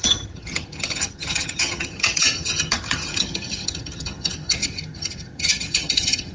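Metal clinks and clatter of a wrench, clamp hardware and a steel speed square being unclamped and lifted off a milling machine's rotary table, with the spindle stopped. The sharp irregular clinks stop about six seconds in.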